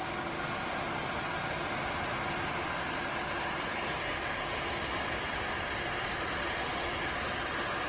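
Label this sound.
hair dryer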